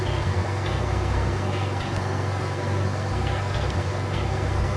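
Steady hum of a clean bench's air blower, with a few faint light clicks from small hard-drive parts being handled.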